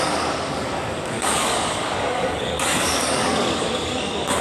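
Badminton rally: rackets smacking the shuttlecock three times, about a second and a half apart, the loudest hit about one and a half seconds in. Each hit rings on in a large echoing hall.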